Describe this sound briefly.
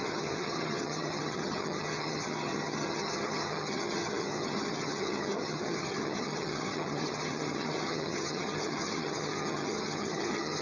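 Steady hiss and rumble of jet engines as a business jet taxis across an airport apron at low power, with a thin, steady high whine over it.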